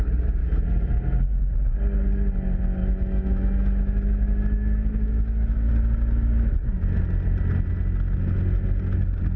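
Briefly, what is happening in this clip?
Caterham Roadsport race car's four-cylinder engine at racing speed, heard from its open cockpit, revving up and dropping back repeatedly through gear changes and lifts.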